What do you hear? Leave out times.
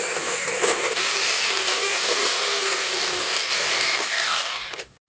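Small portable metal-cutting bandsaw cutting through a chrome-plated steel tube axle.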